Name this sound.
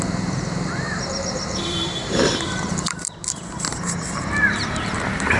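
bird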